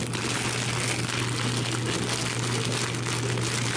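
Clear plastic packaging crinkling loudly as it is handled close to the microphone: a dense run of crackles that starts just after the beginning.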